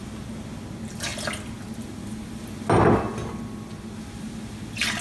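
Water poured faintly from a ceramic bowl into a saucepan, then a single sharp knock of the bowl with a short ring about two and a half seconds in, and a small tick near the end.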